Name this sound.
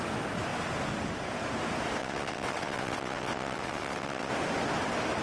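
flooded creek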